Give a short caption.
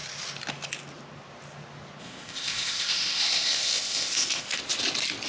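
Paint-covered masking tape being peeled and picked off a motor's metal nameplate: crackly tearing and scratching in irregular bursts.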